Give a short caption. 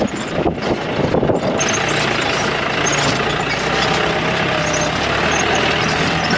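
An old jeep's engine running under load on a rough off-road track, with a steady low hum.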